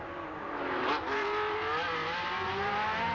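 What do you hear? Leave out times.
Formula One racing car engine at high revs, heard from on board.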